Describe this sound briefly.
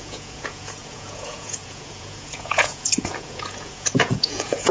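A person biting and chewing a lump of chalk, making crisp crunches.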